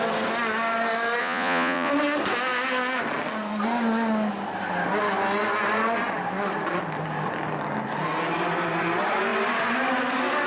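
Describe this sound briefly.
Renault Clio Super1600 rally car's 1.6-litre naturally aspirated four-cylinder engine revving hard, climbing and dropping in pitch again and again as the driver accelerates, shifts and brakes through tight turns, with tyres squealing on the tarmac.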